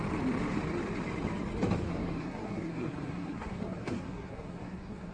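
JCB 3DX backhoe loader's diesel engine running as the machine passes close by and drives away, growing gradually fainter, with two sharp knocks about one and a half and three and a half seconds in.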